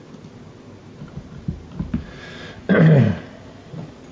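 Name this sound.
throat clearing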